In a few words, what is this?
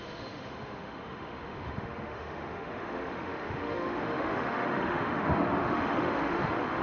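train wheels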